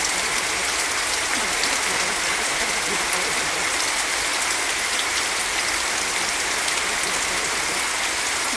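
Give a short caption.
Steady recorded rain: an even hiss with scattered small drop ticks throughout.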